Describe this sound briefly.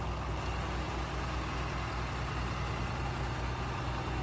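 Heavy truck engine idling, steady and low-pitched.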